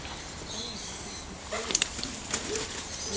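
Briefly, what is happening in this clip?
Scattered sharp clicks and taps.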